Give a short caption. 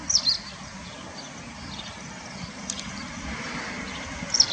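Small birds chirping.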